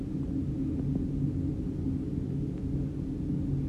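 Steady low background hum with no distinct events.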